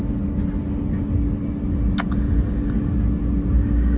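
Steady low background hum with a faint constant tone, and a single brief click about two seconds in.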